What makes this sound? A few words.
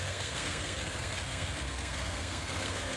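freight train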